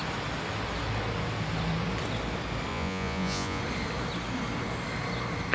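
Steady outdoor background noise with a low rumble, like distant traffic.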